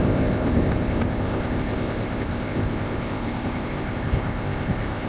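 Steady outdoor rumble with a hiss of rain on a wet road, with no distinct events.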